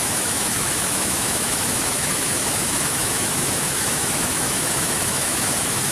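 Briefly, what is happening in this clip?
Water rushing steadily: a small cascade pouring over boulders into a rock pool, a loud, even splashing rush with a strong hiss.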